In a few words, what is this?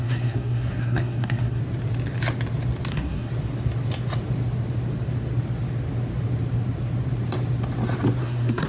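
paper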